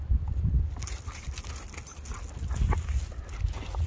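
Two dogs playing rough with each other, giving play growls.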